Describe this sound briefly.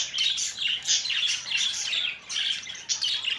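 Budgerigars chattering: a continuous, dense stream of warbles, chirps and squawks.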